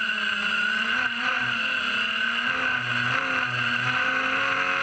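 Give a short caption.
FPV racing quadcopter's brushless motors and propellers whining continuously, heard from the onboard camera, the pitch rising and falling with the throttle as the drone weaves through the course.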